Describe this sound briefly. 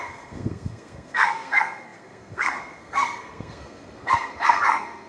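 A dog barking repeatedly.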